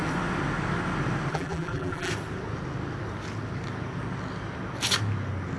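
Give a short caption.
A hungry kitten growling low and continuously while it eats beside another cat, food-guarding noise, over close-up chewing with a few sharp clicks.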